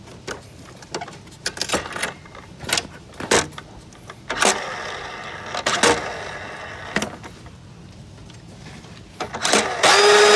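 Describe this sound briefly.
Clicks and knocks of hands working on a scooter's deck and power switch.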